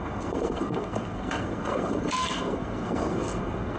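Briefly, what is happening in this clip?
Takeaway food packaging being handled and opened.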